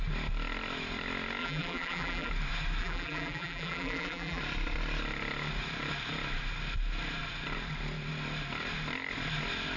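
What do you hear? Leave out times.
Dirt bike engine revving up and down over and over while riding a rough, rocky trail, with clattering knocks from the bike over the bumps.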